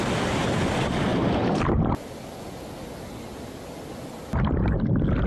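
Fast-flowing stream water rushing and splashing close to the microphone; about one and a half seconds in it cuts abruptly to a steadier, quieter hiss, and near the end the loud rushing and splashing comes back.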